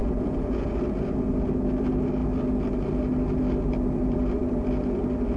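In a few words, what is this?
aircraft engine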